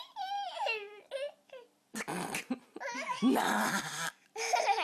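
Toddler making high, wavering squeals and giggles with her fingers pulling at her mouth, broken into short bursts, with the loudest burst of laughter about three and a half seconds in.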